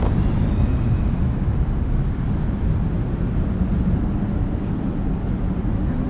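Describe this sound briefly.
Street traffic noise: a steady wash of cars and other vehicles driving past on a city street.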